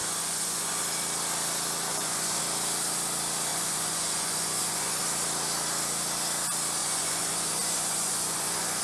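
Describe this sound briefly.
Wood-Mizer LT15 Go sawmill's gas engine idling.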